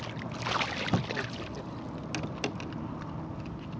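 A small redfish on the line splashing at the surface as it is pulled up, about a second in, followed by a few sharp clicks and knocks as it is handled over the plastic kayak.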